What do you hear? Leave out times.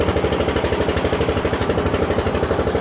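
Engine of an outrigger bangka boat running under way.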